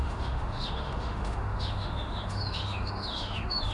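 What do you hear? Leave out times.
Small birds chirping and twittering in quick, repeated calls, over a steady low rumble.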